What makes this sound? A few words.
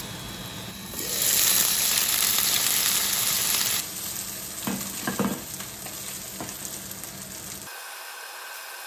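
frying pan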